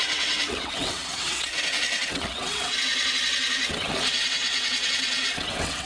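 Cordless drill boring a 1/4 inch hole through a steel hand-truck bracket, the bit grinding into the metal in a loud, harsh whir with a couple of brief dips. It cuts off suddenly about five and a half seconds in.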